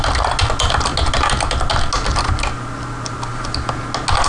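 Typing on a computer keyboard: rapid runs of keystrokes, with a brief lull shortly before the end.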